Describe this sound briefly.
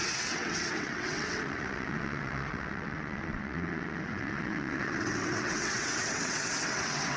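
A 4x4's engine revving up and down as it churns through deep mud and water, with mud spraying off the spinning tyres.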